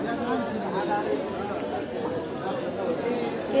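Several people talking at once in a busy vegetable market, an unbroken hubbub of overlapping voices. A nearer voice speaks briefly near the end.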